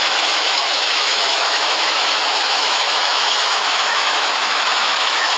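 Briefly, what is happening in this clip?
Steady rushing noise of heavy rain together with a fast-flowing, mud-laden flash flood torrent swollen by the downpour.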